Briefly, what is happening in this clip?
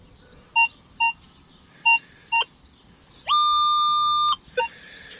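Metal detector beeping as its coil is swept over sand.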